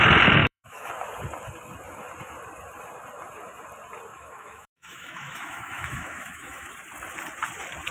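A heavy truck running with its wheels in deep mud makes a loud, rushing noise for about a second before it cuts off suddenly. After that come the quieter wet, splashy sounds of vehicle tyres rolling through mud and puddles on an unpaved road, broken by another short cut near the middle.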